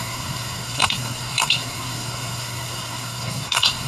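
Computer mouse right button clicked three times, each click a quick press-and-release double tick, over a faint low hum.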